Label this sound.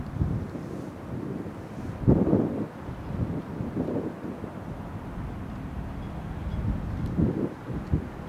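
bird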